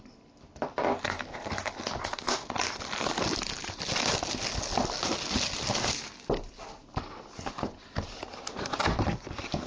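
Clear plastic shrink-wrap being torn and peeled off a cardboard trading-card hobby box: dense crinkling and crackling with many sharp clicks, starting about half a second in.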